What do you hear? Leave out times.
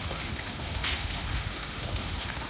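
Water trickling steadily from a bamboo spout into a stone purification basin, with a low rumble underneath.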